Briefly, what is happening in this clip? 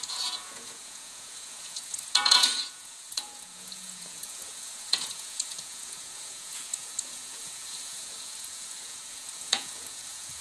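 Yeast donuts deep-frying in oil over a low flame, a steady sizzle. A slotted spatula clacks against the wok a few times as the donuts are turned.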